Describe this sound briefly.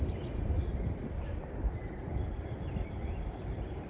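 Steady low rumble of wind buffeting the microphone at the water's edge.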